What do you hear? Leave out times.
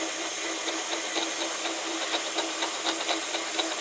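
CNC milling machine spindle running steadily with an end mill cutting laminated chipboard, a constant tone under a hiss.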